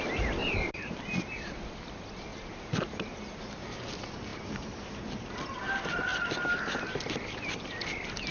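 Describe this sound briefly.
Birds chirping in the background. Now and then a sharp click or knock from grips working a plastic water-pipe fitting.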